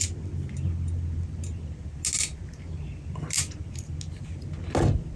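Ratcheting crimp tool clicking as its handles close on a solid size-16 Deutsch terminal: a few separate clicks, a quick run of ratchet clicks about one and a half seconds in, and one louder snap about four and a half seconds in.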